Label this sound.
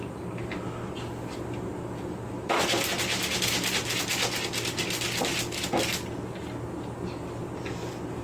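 spoon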